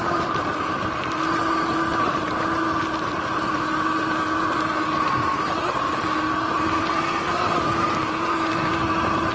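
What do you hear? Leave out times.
Sur-Ron electric dirt bike riding fast: a steady, high electric-drive whine over rushing wind and tyre noise.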